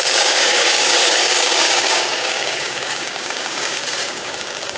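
Dry dog kibble poured from a plastic bag into a plastic feeder hopper and spilling into the bowl: a dense rattling rush of pellets, loudest for the first two seconds, then fading to a lighter trickle.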